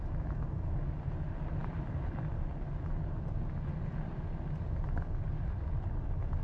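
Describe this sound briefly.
Steady low rumble of wind on the microphone of a moving bicycle, with the hiss of tyres on pavement.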